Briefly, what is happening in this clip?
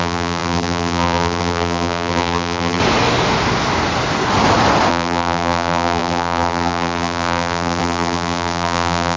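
Steady rushing splash of the Fontana dei Dioscuri, the Quirinale obelisk fountain, its jet falling into the basin.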